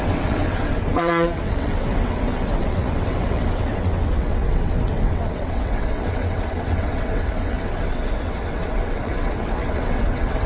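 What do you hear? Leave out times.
Steady low engine and road rumble inside a moving city bus, with short vehicle horn honks.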